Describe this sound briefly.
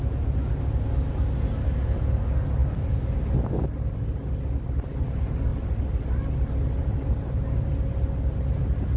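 Passenger ferry's engines running steadily under way: a deep, even rumble with a steady hum, mixed with wind buffeting the microphone and the rush of the wake churning alongside.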